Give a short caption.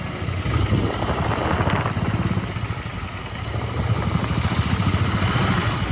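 Motorcycle engine running with a fast, low pulsing beat.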